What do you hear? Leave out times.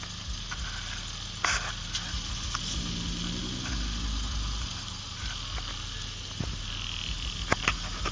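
Steady low engine hum under a light hiss, with scattered small clicks.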